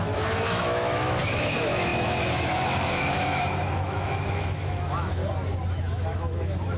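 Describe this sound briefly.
Drag-race car engines at full throttle accelerating down the strip.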